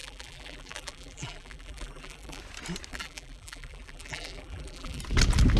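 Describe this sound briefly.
Mountain bike riding over gravel and dirt trail: tyres crunching and the bike rattling.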